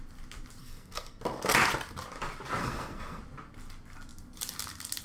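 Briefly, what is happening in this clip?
Hockey card packs being handled and torn open.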